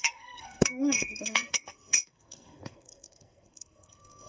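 A few light clinks of tableware, with one short ringing clink about a second in, among small clicking handling sounds and a brief voice sound. The second half is quieter.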